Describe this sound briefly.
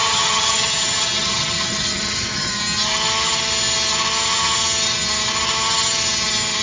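Handheld rotary tool with a small cutting disc running with a steady whine that wavers in pitch as it loads, trimming wooden dowel plugs in the guitar's bridge-post holes, with repeated short bursts of grinding hiss as the disc bites the wood.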